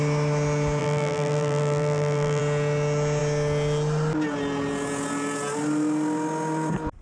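DeWalt benchtop thickness planer running with a loud, steady motor whine. About halfway through the pitch drops slightly, and the sound cuts off suddenly near the end.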